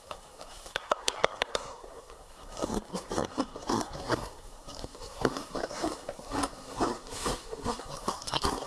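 A block of ice coated in matcha powder being bitten and chewed: many sharp crunches and cracks of breaking ice at an uneven pace.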